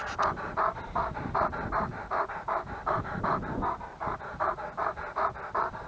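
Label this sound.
dog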